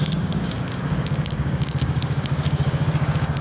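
A motor vehicle's engine running steadily: a low hum with an even, rapid pulse.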